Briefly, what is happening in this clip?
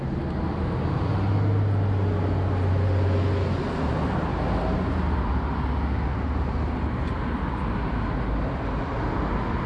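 Steady road traffic on a wet boulevard: tyres hissing on the rain-wet road and car engines humming as vehicles pass, swelling and fading.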